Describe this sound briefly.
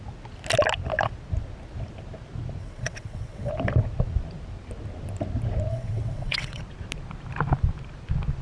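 Seawater sloshing and splashing against a camera held at the surface as it dips in and out of the water: irregular sharp splashes over a low watery rumble.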